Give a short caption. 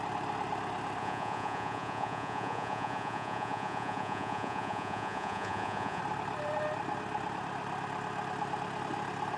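Small narrow-gauge diesel shunting locomotive idling steadily.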